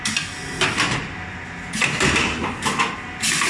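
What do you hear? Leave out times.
Lead battery-terminal casting mold machine working.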